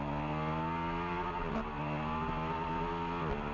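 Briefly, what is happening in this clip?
Ducati 1299 Panigale S's L-twin engine. First it pulls away and runs at a steady low speed.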